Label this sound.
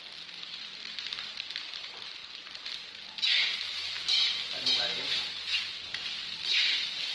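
frying pan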